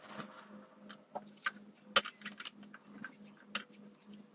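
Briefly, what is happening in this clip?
Plastic spring clamps being handled and clipped onto the edge of a leather knife sheath on a wooden table: scattered irregular clicks and taps over a steady low hum.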